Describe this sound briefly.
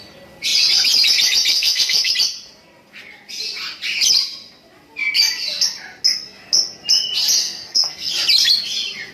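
Lovebird chirping in a fast, busy string of high squeaky chirps and twitters.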